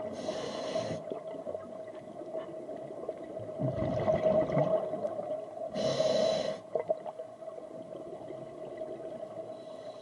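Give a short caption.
Scuba diver breathing through a regulator underwater: a slow rushing inhale.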